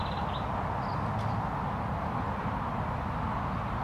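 Steady outdoor background noise, a rushing hiss with an uneven low rumble like wind on the microphone, with a short high bird trill in the first half-second.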